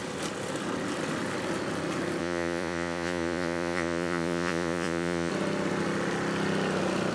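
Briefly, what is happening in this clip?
Petrol engine of a giant RC Piper J-3 Cub model aircraft.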